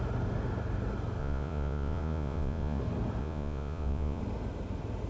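Yamaha FZ-25 motorcycle on the move: its single-cylinder engine running at a steady pace under a low, even rumble of road and wind noise.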